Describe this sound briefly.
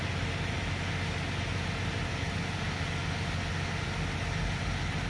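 Steady low engine hum, unchanging throughout, heard from inside a semi truck's cab.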